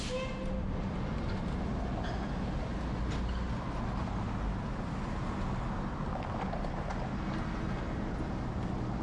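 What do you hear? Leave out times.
Steady rumble of city traffic and road noise picked up by a camera on the handlebars of a moving electric scooter.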